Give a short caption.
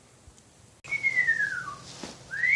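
Bald eagle calling.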